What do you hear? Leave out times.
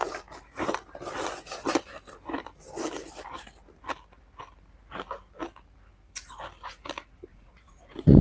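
Close-miked crunching and chewing of shaved ice with passion fruit.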